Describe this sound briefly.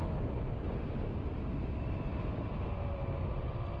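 Dirt bike engine running under way, mixed with heavy wind rush on the microphone.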